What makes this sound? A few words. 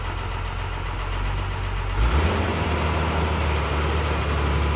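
excavator engine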